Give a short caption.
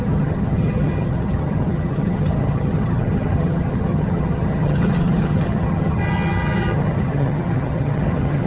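Steady low rumble of a bus's engine and road noise while under way.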